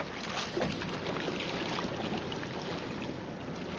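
Sea water splashing and washing along the side of a boat, with wind on the microphone.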